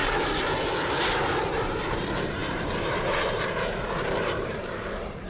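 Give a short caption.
Twin-engine F/A-18 fighter jet climbing away after take-off.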